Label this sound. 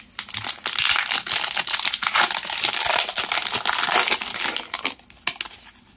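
card pack wrapper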